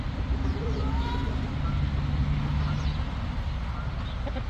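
A low, steady rumble with a few faint, short chicken calls above it.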